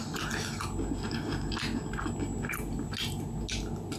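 Close-up chewing of crisp battered fried chicken cartilage (odolppyeo), a faint, irregular run of sharp crunches, about three a second, as the batter and gristle break between the teeth.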